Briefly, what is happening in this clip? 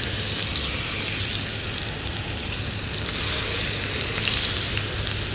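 Oiled, seasoned chicken breast pieces sizzling on the hot ribbed plate of a contact grill as they are laid down, a steady hiss with small scattered crackles.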